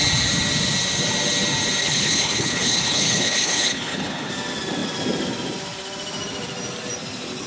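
Large radio-controlled Lama helicopter model's turbine engine whining steadily while the main rotor turns. About three and a half seconds in, the whine cuts off and falls away as the engine is shut down, leaving the rotor winding down with a lower rumble.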